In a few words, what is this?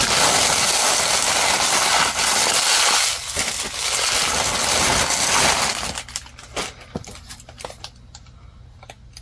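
plastic bag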